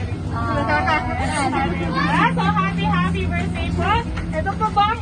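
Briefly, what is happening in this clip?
Women's voices talking and exclaiming, with several sharp rising calls, over a steady low hum.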